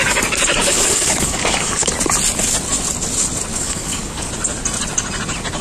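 A dog panting faintly, with light scattered ticks and rustles.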